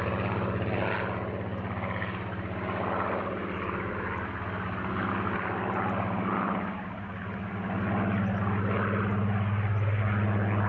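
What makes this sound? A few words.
aircraft engine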